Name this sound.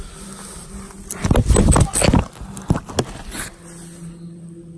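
handling noise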